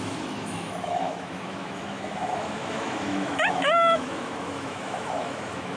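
Two quick rising animal calls about three and a half seconds in, the second held briefly, over steady background noise.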